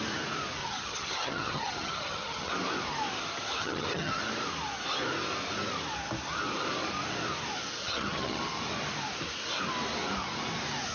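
Numatic Henry HVR200 vacuum cleaner (620 W single-speed motor) running, its air-driven Airobrush turbo head being worked over carpet. The motor's whine dips and rises again and again as the suction load changes. A single sharp knock comes about four seconds in.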